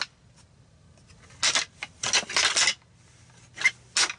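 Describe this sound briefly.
A pair of deer antlers clashed, ticked and ground together in a rattling sequence that imitates two whitetail bucks fighting.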